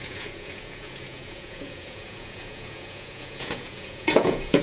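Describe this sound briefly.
Peas, potatoes and chicken sizzling steadily in oil in an aluminium pot on a gas burner, with scattered crackles.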